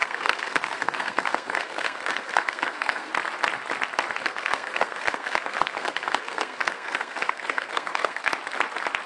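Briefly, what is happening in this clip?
Large audience applauding: dense, even clapping from many hands that holds steady without a break.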